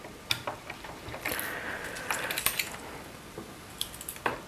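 Irregular small metallic clicks and scrapes of a multi-tool's Torx driver bit turning out the screws of an iMac G4's metal base plate, with a short scraping stretch about one and a half seconds in.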